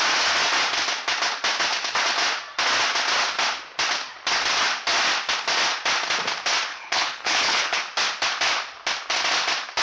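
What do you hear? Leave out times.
Firecrackers going off in a loud, dense crackle, the bangs running together.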